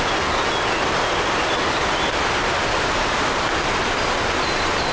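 Steady rushing of a mountain stream, an even wash of water noise at a constant level.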